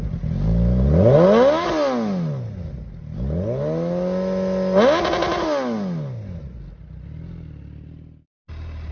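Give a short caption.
Suzuki Hayabusa inline-four running through aftermarket slip-on exhausts, idling and being blipped. There are three throttle blips, the last held briefly at higher revs.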